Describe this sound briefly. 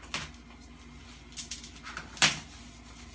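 Plastic wrapping on a large flat-pack cardboard box being snipped with scissors and pulled off: scattered crinkles, snips and knocks.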